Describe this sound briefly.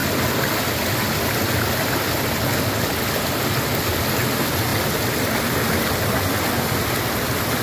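Mountain stream rushing over and between boulders: a steady, even rush of water.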